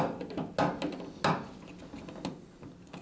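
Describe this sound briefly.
Screwdriver clicking and scraping as screws are undone from the sheet-metal back of a Zanussi tumble dryer, with scattered knocks against the cabinet.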